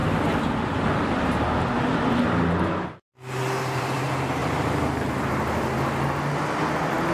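Mercedes-AMG GT R Pro's twin-turbo V8 running with a low, steady note as the car drives through traffic. The sound cuts out abruptly a little over three seconds in, then the steady low V8 note of a second GT R Pro picks up.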